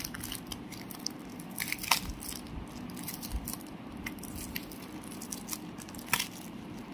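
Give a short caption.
Taped cardboard and plastic wrapping being peeled and torn open by hand: scattered crackles, rips and crinkles.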